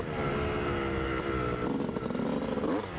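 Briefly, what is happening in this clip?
A 2001 Honda CR250's two-stroke single-cylinder engine, fitted with a Steahly 10 oz flywheel weight, revving up and down over and over as the dirt bike is ridden along a wooded single-track trail, heard from a helmet camera. A few knocks and rattles come through from the bike over the rough ground.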